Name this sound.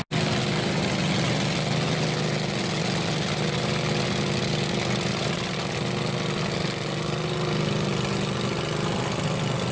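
lawn mower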